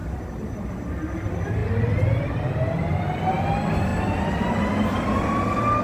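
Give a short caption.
SamTrans battery-electric bus pulling away.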